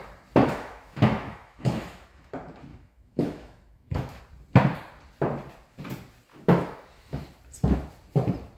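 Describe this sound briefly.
Footsteps on a hardwood floor.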